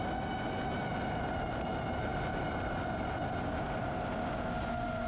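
Steady buzz of a five-inch FPV quadcopter (iFlight Nazgul 5) cruising on its motors and propellers, holding one pitch, over a constant wind rumble.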